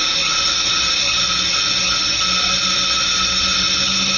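Steady hiss from a gas-fired 1-inch scale Minnie live-steam traction engine standing with steam up, its flywheel not turning.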